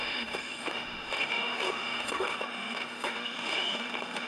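Old-radio crackle and static: irregular sharp clicks and pops over a steady low hum and faint whine, like a vintage broadcast about to begin.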